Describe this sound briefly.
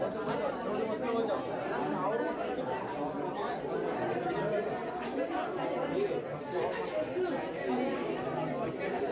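Indistinct chatter of a group of people talking at once, many overlapping voices with no single speaker standing out.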